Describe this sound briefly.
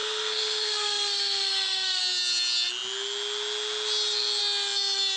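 Dremel rotary tool spinning a heavy-duty cutoff wheel that grinds a slot into the head of a stripped metal screw: a steady motor whine with a gritty hiss from the cut.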